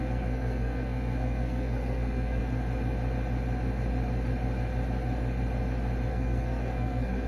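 Steady machine hum: an even hiss with several fixed tones running unchanged, like a fan or air conditioner running. A brief, louder low hum comes near the end.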